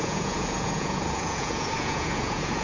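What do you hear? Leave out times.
Airbus H145 twin-turbine helicopter running on the ground with its rotor turning: a steady mix of rotor and turbine noise with a high whine running through it.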